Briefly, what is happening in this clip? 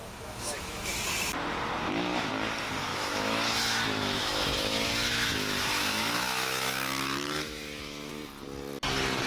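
Car engines revving up and down again and again.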